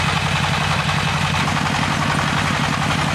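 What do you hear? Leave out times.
Converted tractor engine driving a belt-driven puffed-corn extruder, running steadily with a fast, even chugging.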